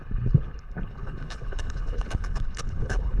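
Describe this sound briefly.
Underwater sound picked up by a diver's camera.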